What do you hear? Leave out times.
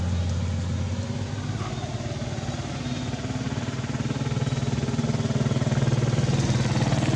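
Low, steady engine hum of passing motor traffic.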